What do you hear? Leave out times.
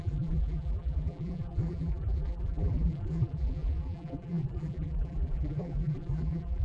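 Car interior noise while driving on a rain-soaked highway: a steady low rumble of tyres on the wet road and the running car, heard inside the cabin.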